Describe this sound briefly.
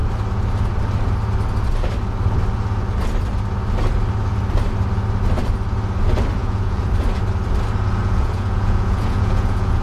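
1948 GMC Silversides bus under way, heard from inside the cab: its Detroit Diesel 6-71 two-stroke diesel engine running steadily with a deep rumble and road noise.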